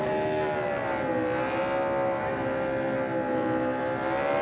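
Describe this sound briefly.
NASCAR stock car's V8 engine held at high revs during a victory burnout, wheels spinning.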